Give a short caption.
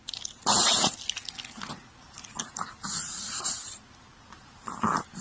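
Long-haired Chihuahua making breathy noises.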